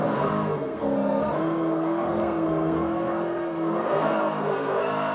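Dodge Demon 170's supercharged 6.2-litre HEMI V8 revving hard through a burnout, the rear tyres spinning up into smoke. The revs climb, dip about a second in, hold steady for a couple of seconds, then dip and climb again near the end.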